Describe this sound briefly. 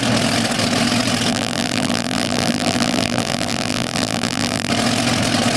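Supercharged dragster engine running at a steady idle.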